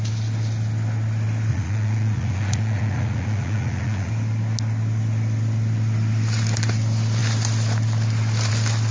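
Steady low drone of a John Deere 630 combine harvester's Perkins diesel engine running under harvesting load. From about six and a half seconds in, dry crop stalks rustle and crackle close by.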